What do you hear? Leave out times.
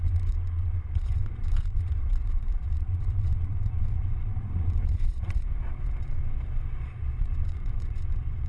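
A Mazda Miata on the move: steady engine and road noise under a heavy low wind rumble on the microphone.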